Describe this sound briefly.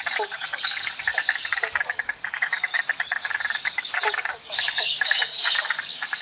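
A chorus of frogs calling together in a dense, rapid pulsed trill that never stops.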